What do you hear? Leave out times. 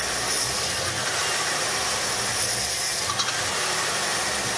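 Big-block Ford V8 with a four-barrel carburetor running steadily, fed from a temporary one-gallon lawnmower fuel tank; it runs like a champ.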